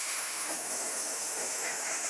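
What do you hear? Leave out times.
Dry ice blasting gun with a narrow precision wand firing a steady hissing jet of compressed air and dry ice onto an alloy wheel's hub face, cleaning grime out of its cracks.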